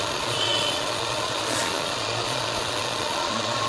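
Steady low hum with hiss, with a marker writing on a whiteboard making faint brief strokes.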